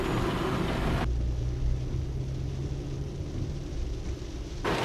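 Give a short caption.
Car driving through a rainstorm, heard from inside: steady tyre and road noise on a wet road with rain on the car.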